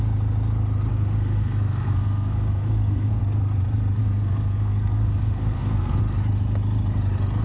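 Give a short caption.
Benelli TRK 502X's parallel-twin engine running while the motorcycle is ridden, heard from on board.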